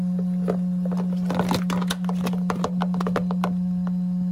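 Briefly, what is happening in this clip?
Starch-coated tofu cubes shaken in a plastic container, with a run of light rattling knocks.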